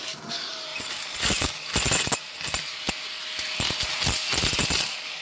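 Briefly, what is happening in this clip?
Vacuum cleaner picking up plastic beads and foil debris with a crevice tool: rapid, irregular clicks and rattles over a steady motor whine.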